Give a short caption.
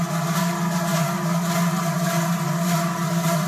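Many large Trychel cowbells swung together by a group of bell carriers, clanging in a steady rhythm, with their combined ringing merging into a continuous low drone.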